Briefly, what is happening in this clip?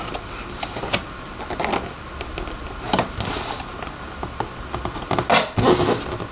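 Scissor blade scraping along the seam of a cardboard box to slit its seal sticker, with scattered taps and scratches from handling the box. A few short scrapes stand out.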